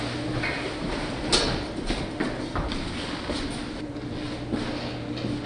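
A few scattered soft knocks and clicks of footsteps and movement in a quiet room, over a low steady hum of room tone.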